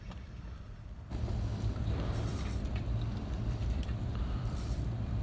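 Wind buffeting the microphone: a low, steady rumble that gets louder about a second in, with two short hisses.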